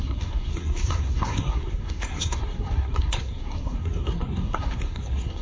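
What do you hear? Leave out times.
Baby macaque chewing and biting into strawberries: scattered short, wet smacking clicks, irregular throughout, over a steady low hum.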